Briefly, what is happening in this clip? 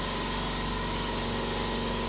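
Small electric air compressor feeding a pneumatic heat press, running with a steady, even drone.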